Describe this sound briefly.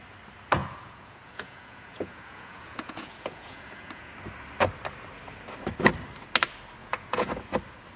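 Irregular sharp clicks and knocks of the plastic B-pillar trim panel in an Audi A4 B7 being pried and pulled at by hand to pop its retaining clips.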